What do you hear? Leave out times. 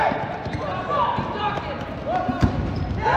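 Dodgeballs bouncing and smacking on a gym court under players' voices calling out, as a dodgeball game gets under way.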